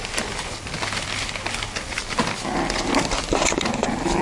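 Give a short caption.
Four-week-old bulldog puppies play-fighting.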